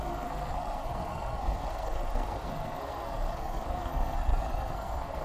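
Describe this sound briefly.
Tow truck's engine running steadily.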